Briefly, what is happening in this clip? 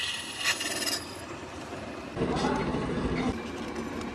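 Drill press drilling holes in cast donkey-pump body parts: the machine runs steadily, with several separate stretches of high-pitched scraping as the bit cuts into the metal.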